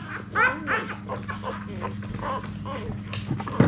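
Four-day-old English Springer Spaniel puppies squeaking and whimpering, many short high cries one after another. A single knock sounds near the end.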